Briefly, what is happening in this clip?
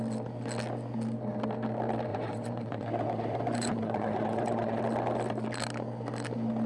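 Shark upright vacuum cleaner running over carpet: a steady motor hum and whine, with scattered ticks and crackles as bits of debris are sucked up the nozzle.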